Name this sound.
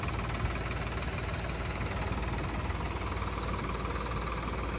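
tractor engine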